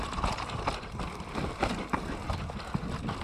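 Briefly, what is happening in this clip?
Mountain bike riding down a rough trail: the tyres run over dirt and rocks while the bike clatters with irregular knocks throughout, and wind rumbles on the microphone.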